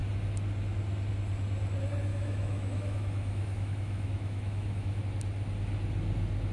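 A steady low hum under a faint even hiss, with a few faint short clicks near the start and one more past the middle.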